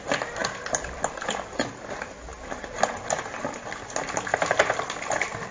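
Hand whisk beating thin semolina batter in a plastic bowl, mixing in baking powder: quick, uneven wet splashing and clicking, several strokes a second.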